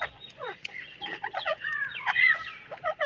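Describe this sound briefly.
Birds chirping and calling in short scattered notes, mixed with sharp clicks.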